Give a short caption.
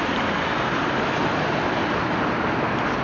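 Steady road traffic noise from cars on the surrounding roads: a continuous wash of sound with no single vehicle standing out.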